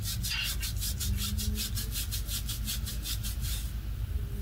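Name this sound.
hairbrush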